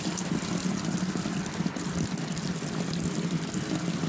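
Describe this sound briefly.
Danby DWM17WDB portable washer filling: water pouring steadily from its inlet into the tub.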